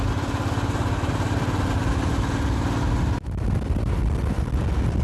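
Motorcycle engine running at cruising speed, heard from the rider's seat with a steady low pulsing rumble and road and wind hiss. A little past halfway the hiss drops off abruptly while the engine rumble goes on.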